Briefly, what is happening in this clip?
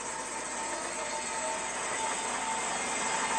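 Cosen R-250NC automatic horizontal bandsaw running in its auto cycle, the blade driven as the bow comes down for its first trim (clean) cut through a 2x2 piece of wood. A steady whine holds at one pitch over the machine noise, and the sound grows gradually louder.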